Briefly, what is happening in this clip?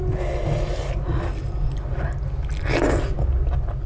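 Close-miked chewing of rice and egg curry eaten by hand, with many short wet smacks and clicks of the mouth, along with fingers mixing wet rice on a steel plate.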